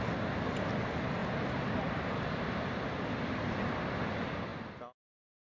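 Steady rushing outdoor noise of wind and heavy ocean surf, which cuts off suddenly about five seconds in.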